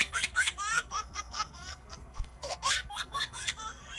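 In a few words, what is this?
laughter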